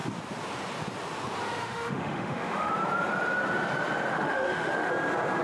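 Wind buffeting the microphone, then, after a cut, a siren wailing: its pitch rises slowly for a few seconds and falls away near the end.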